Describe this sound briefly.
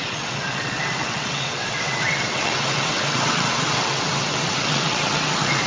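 Forest ambience: small birds chirping in repeated runs of short high notes over a steady low rumble and a thin steady high tone, with a couple of sharp clicks.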